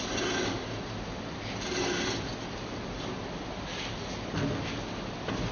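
A sand-filled molding flask on its bottom board being flipped over and handled on the table: two brief scraping, sliding noises about a second and a half apart, then two sharp knocks as it is set down on the support bars.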